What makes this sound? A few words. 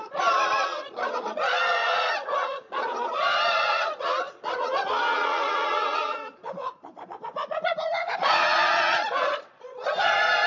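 chicken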